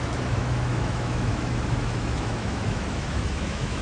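Heavy rain in a downpour: a steady, dense hiss. A low steady hum runs underneath for the first two seconds or so, then fades.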